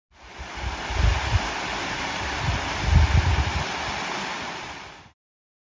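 Wind blowing over the microphone, a steady hiss with two strong low buffeting gusts about one and three seconds in. The sound starts and cuts off abruptly.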